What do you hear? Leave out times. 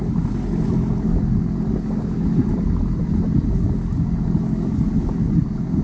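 A wooden boat's engine running steadily under way, with wind buffeting the microphone and water rushing and splashing along the hull.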